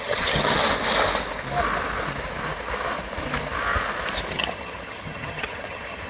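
Water splashing as a man moves waist-deep in a river, loudest about half a second in and lasting about a second, over the steady rush of the flowing river. Two short sharp ticks come near the end.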